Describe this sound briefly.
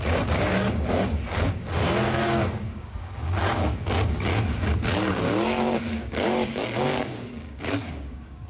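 Monster truck engine revving hard while the truck spins donuts in the dirt.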